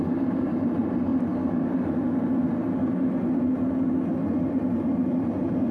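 Gas forge burner running steadily: a loud, even rushing noise with a low hum underneath, as the forge holds a blade at heat-treating temperature.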